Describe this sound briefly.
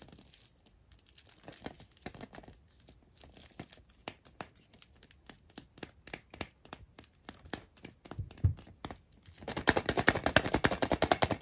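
Foil wrapper of a Kinder Surprise Maxi chocolate egg crinkling as the egg is handled and turned in the hands.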